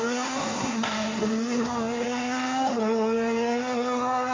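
Renault Clio III rally car accelerating away on a wet road, its engine running hard at high revs. The pitch climbs over the first half second, then two quick upshifts about one and three seconds in each briefly drop the note before it steadies high again.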